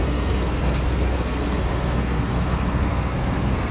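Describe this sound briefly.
Diesel tractor engines running steadily as tractors drive past one after another, with tyres hissing on the wet road.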